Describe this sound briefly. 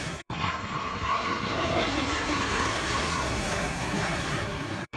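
Jet airliner on final approach passing low overhead.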